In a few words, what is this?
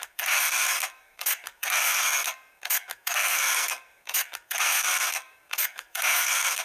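camera shutter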